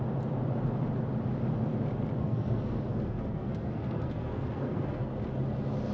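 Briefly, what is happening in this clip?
Steady low drone of a vehicle engine running at an even pace, with road noise.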